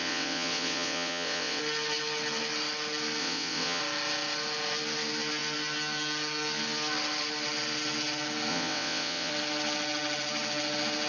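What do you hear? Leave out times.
Sainsmart 3018 PROVer CNC router's spindle motor running at a steady whine and hum while its pointed engraving bit carves into a board.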